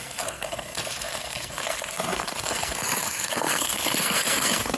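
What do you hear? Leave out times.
Ice skate blades scraping over thin lake ice, with irregular crackles and clicks from the ice.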